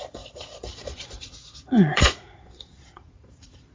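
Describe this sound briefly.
Ink blending tool rubbed in short strokes along the edges of file-folder card, a soft scuffing that comes and goes, with a single sharp knock late on.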